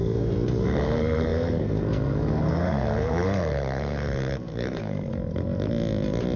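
Two dirt-bike engines revving and accelerating away, their pitch climbing and dropping through gear changes. About halfway through, one engine's pitch rises while the other's falls.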